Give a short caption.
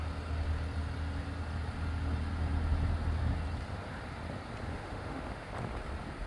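A Kawasaki Ridge side-by-side's engine idling: a steady low rumble that swells and eases a little.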